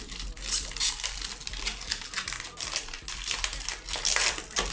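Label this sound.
card pack wrapper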